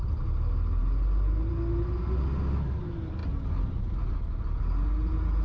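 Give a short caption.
Chenglong concrete mixer truck's diesel engine running under load as the truck drives off, heard from inside the cab.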